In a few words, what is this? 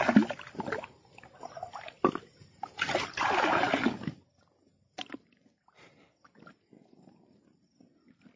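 water splash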